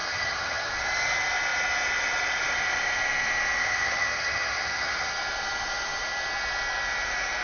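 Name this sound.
heat gun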